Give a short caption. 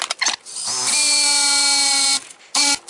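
Cordless drill boring a hole through a metal pedal plate mounted on a brake pedal, run in two short bursts of a steady motor whine with clicks and rattles between them.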